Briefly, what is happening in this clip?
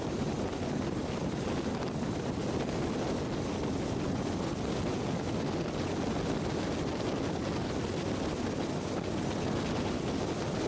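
Steady wind rush buffeting a bike-mounted camera's microphone as a Harley-Davidson Fat Boy Lo cruises at highway speed, with the motorcycle's engine and road noise mixed in underneath.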